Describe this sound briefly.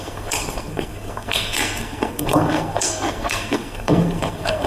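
Close-miked eating of mutton curry and rice: chewing and biting with many irregular, sharp, wet mouth clicks and smacks, and a few heavier thuds.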